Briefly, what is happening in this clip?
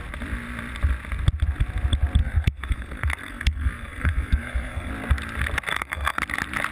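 Dirt bike engine at racing speed, revs rising and falling again and again as the rider works the throttle over rough ground.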